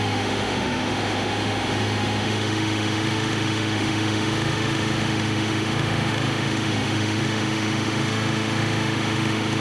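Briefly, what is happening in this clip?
GY6 four-stroke single-cylinder scooter engine running on a test bench just after starting.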